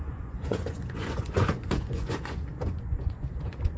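Plastic clicks and rustling from hands working a truck's plastic door trim panel, with several sharp clicks scattered irregularly through it.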